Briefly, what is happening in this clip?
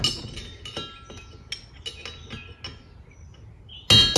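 Hammer striking a steel punch against the race seat of a Toyota 8-inch differential's cast-iron housing, peening down raised metal so the new bearing race will seat fully. Sharp ringing metal strikes come singly or in quick groups of two or three.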